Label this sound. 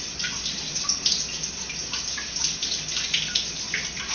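kitchen faucet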